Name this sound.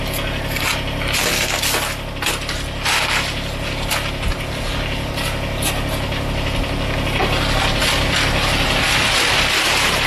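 tractor engine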